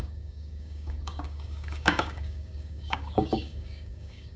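Metal ladle knocking and clinking against the side of a stainless steel soup pot while stirring, a handful of separate strikes a second or two apart, over a steady low hum.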